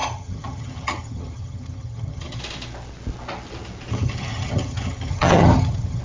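Playback of a 45 rpm record of an arm-wrestling match: a steady low hum and faint room noise with a few small clicks and knocks, then one loud thump about two thirds of the way through that dies away in about half a second.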